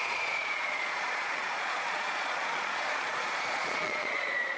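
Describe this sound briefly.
Electric regional multiple-unit train passing close at speed.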